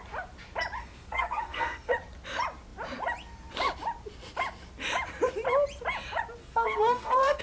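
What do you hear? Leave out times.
A litter of young puppies whining and yipping.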